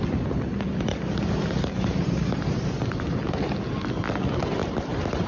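Fireworks and firecrackers going off all around: many sharp bangs and cracks at irregular intervals, some near and loud, others distant, over a continuous low din.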